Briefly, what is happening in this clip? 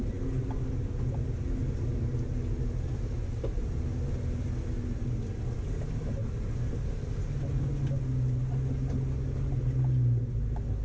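Jeep Wrangler engine running at low speed with a steady low rumble while crawling over a rough gravel track, its pitch rising and falling a few times.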